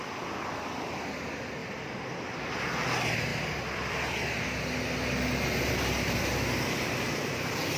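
Road traffic passing close by: one vehicle sweeps past about two and a half seconds in, a heavier one with a deep rumble goes by midway, and another passes near the end.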